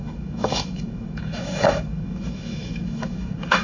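Plastic model-kit parts being handled and moved about on a tabletop: three light clicks and knocks, the loudest just before halfway with a short rustle before it, over a steady low hum.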